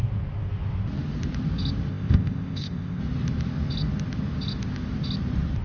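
Steady low outdoor rumble, with about five short, faint, high blips from the toy camera's menu buttons being pressed.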